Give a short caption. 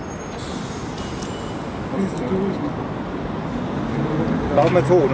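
City road traffic: a steady wash of passing cars, with voices now and then. The sound changes abruptly several times where shots are cut together.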